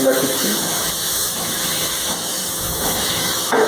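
Butter melting and sizzling in an aluminium kadai on a gas burner, a steady hiss as it heats for frying onions.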